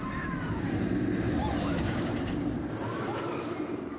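Rocky Mountain Construction hybrid roller coaster train rumbling along its steel-railed track, swelling to its loudest midway and then easing, with riders' voices shouting over it.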